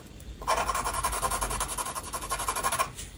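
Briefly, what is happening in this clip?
A drawing tool rubbing across paper in steady shading strokes, stopping briefly several times.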